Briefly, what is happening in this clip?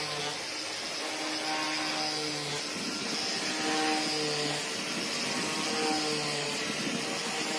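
Angle grinder fitted with a drill chuck adapter, running at high speed and drilling holes into plywood, with a steady high motor whine.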